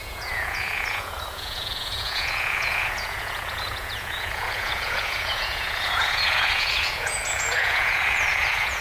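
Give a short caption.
A chorus of animal calls.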